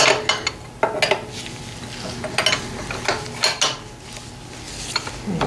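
Steel line wrench clicking and clinking against the metal EGR pipe fitting of a Subaru EJ25D engine as it is fitted on and worked: a string of short, light metal clicks at uneven intervals.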